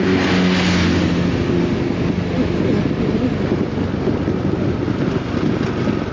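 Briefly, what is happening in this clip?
A vehicle running: steady engine and road noise.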